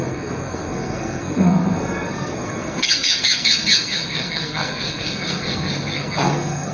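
Rose-ringed parakeet giving a rapid burst of about eight shrill calls, lasting about a second, a little over two and a half seconds in. A low thump comes shortly before the calls.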